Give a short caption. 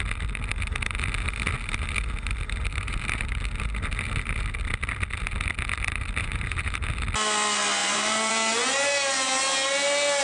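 Wind buffeting the microphone and a steady rushing hiss from a sail-powered iceboat running fast over ice.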